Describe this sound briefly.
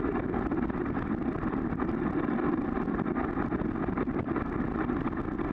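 Steady, unchanging muffled rumble and hiss picked up through the sealed waterproof housing of a sled-mounted action camera, with no clear dog or voice sounds standing out.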